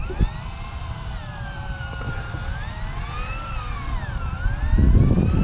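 Electric fishing reel's motor whining as it winds in line, its pitch sliding slowly up and down with the load, on a battery that is thought to be running low. A low rumble underneath gets louder near the end.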